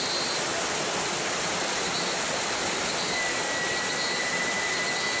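Waterfall crashing close by: a loud, steady roar of falling and splashing water.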